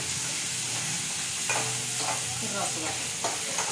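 Tamarind-water mixture sizzling in a pan as it cooks down and thickens, stirred with a spoon that scrapes and clicks against the pan a few times near the end.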